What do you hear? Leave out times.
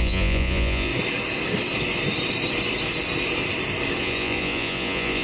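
High-speed dental handpiece (air-turbine drill) whining at a very high pitch, its pitch wandering and dipping as it cuts into the dog's abscessed tooth.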